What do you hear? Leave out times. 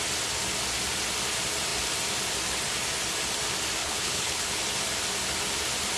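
Chicken pieces sizzling in a stainless steel frying pan: a steady, dense hiss.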